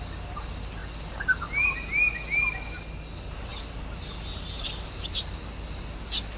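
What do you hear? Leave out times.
Woodland ambience.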